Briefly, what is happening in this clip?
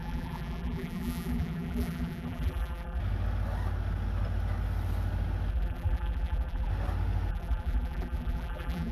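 Komatsu PC45 mini excavator's diesel engine running steadily with a low, even hum.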